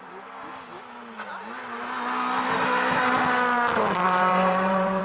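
Rally car engine running hard up a hill stage. It grows louder as the car approaches and passes close about three and a half seconds in, where the pitch drops sharply, then fades as it drives away.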